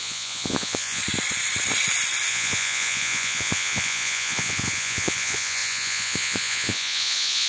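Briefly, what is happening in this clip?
Lego Technic Power Functions electric motor running and driving the crane truck's plastic gear train, a steady whine with scattered clicks and knocks from the gears and levers.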